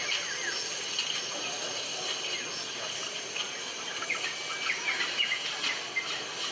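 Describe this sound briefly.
Short bird-like chirps, some in quick clusters of two or three, over a steady background of hall murmur and hum.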